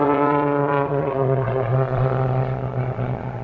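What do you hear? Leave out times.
Extra 300 aerobatic plane's piston engine and propeller.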